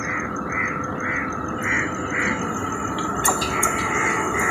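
A bird calling over and over, short calls about two a second with a brief gap about three seconds in, over a low steady rumble.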